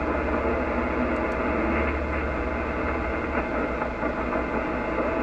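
Shortwave radio receiver putting out steady hiss and static from the 10-meter amateur band through its speaker, with the sound cut off sharply in the treble by the receiver's voice filter. A low steady hum runs underneath.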